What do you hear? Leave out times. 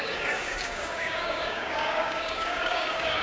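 Arena crowd murmur: many spectators talking at once, a steady, fairly quiet hubbub during a stop in play at the free-throw line.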